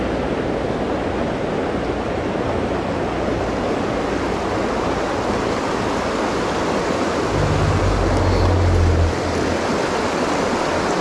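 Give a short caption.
River rapids rushing over boulders, a steady, even wash of water noise.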